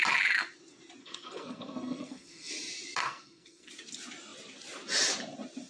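Small plastic pill bottles handled and set down on a kitchen counter: a rattle at the start, a single sharp click about two and a half seconds in, and a short scuff near the end, with faint handling noise between.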